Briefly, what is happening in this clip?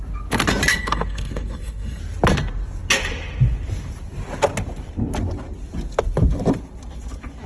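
Hand tools clinking and knocking on the sheet-metal casing of a car's hybrid battery pack as it is worked loose.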